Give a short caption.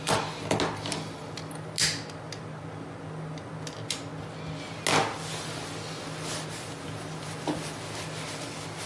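Small spring thread snips and other small tools being handled on a tabletop.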